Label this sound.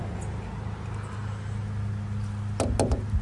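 machine hum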